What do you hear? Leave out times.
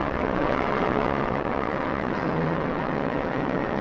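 Asphalt finisher (paver) running steadily as it spreads asphalt concrete: an even machinery noise with a faint low engine hum.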